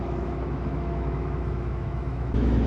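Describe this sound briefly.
John Deere S660 combine's diesel engine running.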